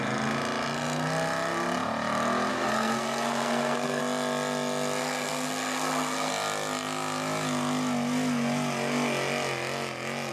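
Pulling truck's engine held at high revs under heavy load, dragging the sled. The pitch stays nearly level, wavers, and dips slightly near the end.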